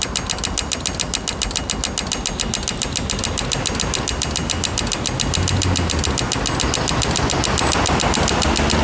Nové sady, Brno-Brno-střed, Česko - Traffic lights
Recorded on Zoom H4n + Rode NTG, 26.10.2015.